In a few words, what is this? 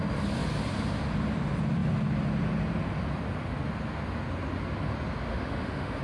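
traffic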